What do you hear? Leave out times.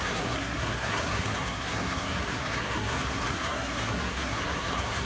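Rain falling steadily, an even hiss with a low rumble underneath.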